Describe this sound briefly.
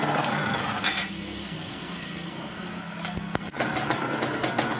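Yamaha F1ZR's two-stroke single-cylinder engine running.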